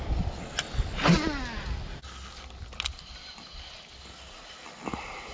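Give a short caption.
Baitcasting reel being wound in on a buzzbait retrieve.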